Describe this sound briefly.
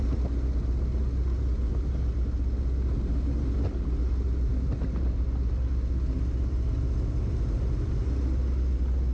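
Motorcycle riding at a steady speed, heard from a camera mounted low by the front wheel: a loud, steady rumble of wind on the microphone over engine and tyre noise, with no marked rises or falls.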